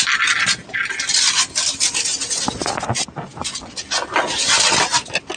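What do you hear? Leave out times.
Irregular crinkling and rustling with light clicks and clinks, from packaging and utensils being handled while baking.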